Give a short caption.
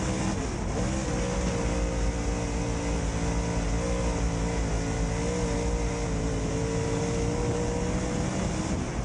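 A dirt late model race car's V8 engine running hard at racing speed, heard from inside the cockpit. Its note holds steady.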